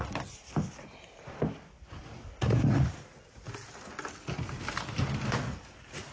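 Footsteps, then a loud thump and a rattle as a house's outer storm door is pulled open.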